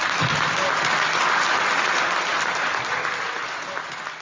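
Audience applauding in a theatre, the clapping swelling about half a second in and then fading slowly toward the end.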